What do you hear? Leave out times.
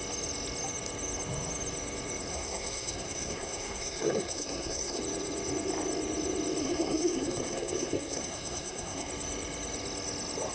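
Night chorus of crickets and other insects at a waterhole, trilling steadily with very fast pulses.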